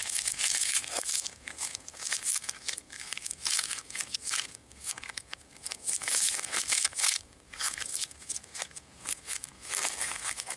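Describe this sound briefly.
Plastic wrapper of a Nutella B-ready bar crinkling and tearing under the fingers, with handling of its cardboard box, heard played backwards.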